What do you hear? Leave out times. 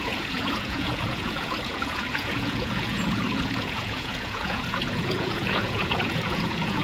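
Creek water running and trickling steadily over rocks.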